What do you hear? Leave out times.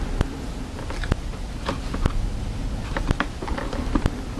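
Small wire cutters snipping the ties that hold an action figure in its cardboard box, with soft plastic and cardboard handling noises.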